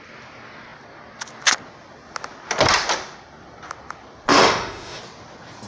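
Scattered knocks and clunks inside a house: a sharp knock about one and a half seconds in, a short rattling clatter about a second later, and the loudest bang near the end with a brief ring after it.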